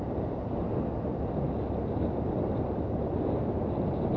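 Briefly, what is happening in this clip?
Honda CB400 Super Bold'or's inline-four engine running steadily while riding, mixed with wind noise on the microphone.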